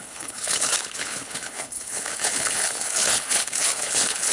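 Crinkly packing stuffing being pulled out of a leather handbag by hand: continuous crumpling and rustling with many short crackles.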